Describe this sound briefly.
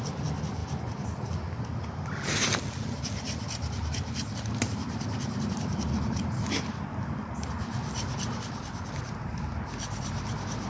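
Knife blade scraping and sawing notches into pine bark: scattered short scratches and clicks over a steady low rumble.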